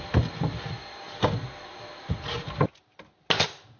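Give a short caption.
Light wooden knocks and thumps from hands handling a painted wooden nightstand cabinet while its door is being fitted.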